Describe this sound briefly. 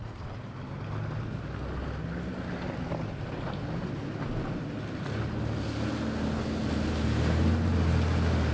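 Off-road 4WD engines revving and labouring as two vehicles drive one after the other through a muddy water crossing, with water splashing and sloshing.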